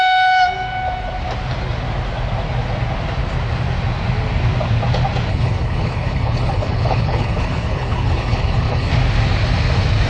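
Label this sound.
diesel locomotive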